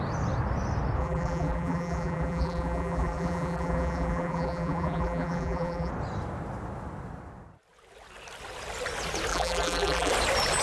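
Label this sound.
river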